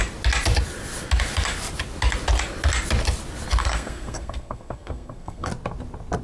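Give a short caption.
Wooden mallet striking a bench chisel to chop a mortise into a timber post.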